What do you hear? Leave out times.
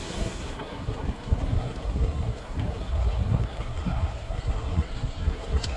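Wind buffeting the microphone of a handlebar-mounted camera on a moving bicycle, with tyre and road rumble: a steady, gusty rush strongest in the lows.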